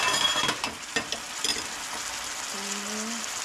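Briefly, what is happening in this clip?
Chicken adobo sizzling and simmering in a pan.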